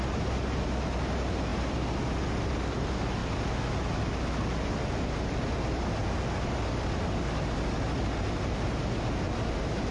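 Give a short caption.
A Cessna 172's piston engine and propeller in flight, a steady, unchanging drone with a low hum, mixed with the rush of air.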